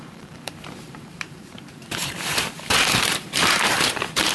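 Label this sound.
packaging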